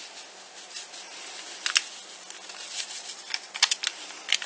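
Handling and shaking out a paper seasoning packet over a slow cooker: a few short sharp ticks and light rustles, scattered about a second or two apart, over a faint steady hum.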